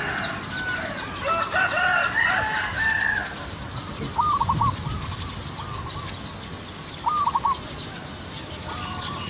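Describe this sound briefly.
Domestic chickens clucking and a rooster crowing, with small birds chirping throughout.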